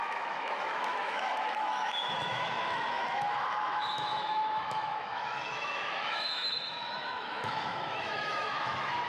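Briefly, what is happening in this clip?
Sounds of a girls' volleyball rally in a large gym: many high voices calling and cheering, sneakers squeaking on the court, and a few sharp ball hits.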